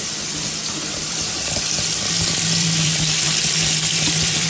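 Sliced onions sizzling in hot coconut oil in a pot, a steady frying hiss that grows slightly louder.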